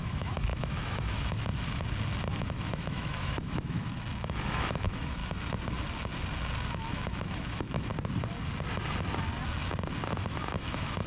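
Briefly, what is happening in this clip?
Fireworks popping and crackling.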